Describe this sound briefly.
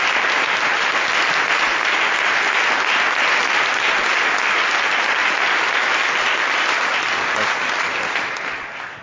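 Congregation applauding.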